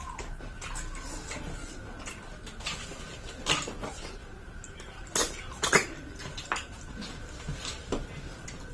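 Eating from a dish of snails: several sharp clicks and clinks at irregular moments, the loudest about six seconds in, over a low steady hum.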